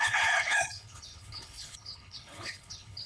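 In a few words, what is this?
rooster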